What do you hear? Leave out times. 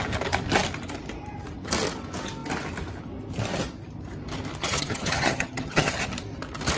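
Frozen fruit chunks tipped from a plastic bag into a plastic strainer basket: irregular clattering of hard pieces landing, with the bag rustling, in several pours.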